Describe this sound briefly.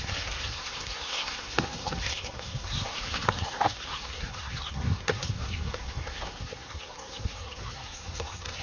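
Chickens clucking while water trickles and pours as vegetables are washed by hand.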